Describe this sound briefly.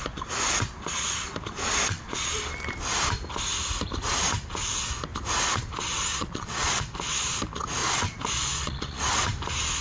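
Manual air pump inflating a chamber of an Intex Excursion 5 vinyl boat.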